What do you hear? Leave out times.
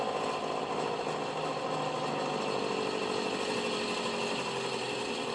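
Electric hobby motor spinning the metal collector drum of a home-built electrospinner, a continuous whir.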